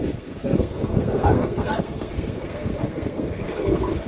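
Wind buffeting the microphone outdoors, an uneven low rumble, with faint voices in the background.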